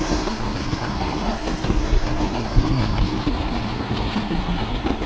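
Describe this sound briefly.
Ten-car Sotetsu Line electric commuter train running past on the tracks below, its wheels clacking over the rail joints.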